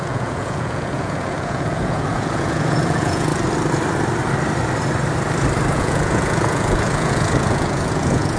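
Steady street traffic noise from small motorbike engines running and passing, with a low engine hum throughout that grows a little louder about one and a half seconds in.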